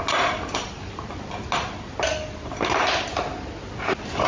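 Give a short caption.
Scattered metal clinks and knocks as a dirt bike's rear wheel is worked loose and lifted out of the swing arm.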